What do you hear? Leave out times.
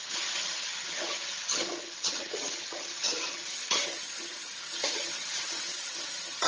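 Metal spatula scraping and knocking against a wok as Chinese kale and minced pork are stir-fried, over a steady sizzle.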